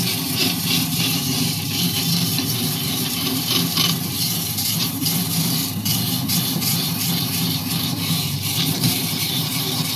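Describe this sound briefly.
Electric coconut grater running steadily with a constant motor hum, its spinning serrated head rasping the white flesh out of a half coconut pressed against it.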